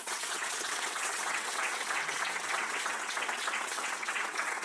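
Audience applauding, breaking out all at once and holding as steady, dense clapping.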